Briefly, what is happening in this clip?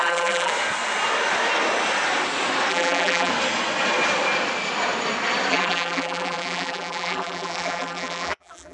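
Airbus A320-family airliners' jet engines on the runway. First a moderate, uneven engine noise as one jet rolls along.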